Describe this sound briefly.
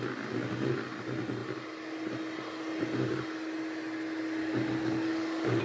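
Kenwood electric hand mixer running at one steady pitch, its beaters whipping egg whites and sugar into meringue in a plastic bowl.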